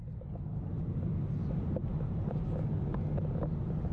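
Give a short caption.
Steady low drone of a jet airliner's cabin noise, with scattered clicks and knocks from hands handling the camera and pillow fabric.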